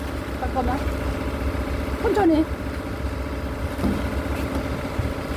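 Combine harvester's engine running steadily with a low rumble while its unloading auger discharges threshed oats into a bulk bag.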